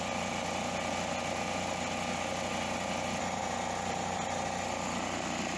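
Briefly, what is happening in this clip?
Honeywell (Generac-built) home standby generator engine started in manual mode.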